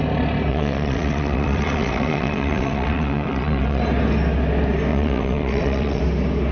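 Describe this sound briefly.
Class 37 diesel locomotive's English Electric V12 engine running steadily in the distance, a low constant drone.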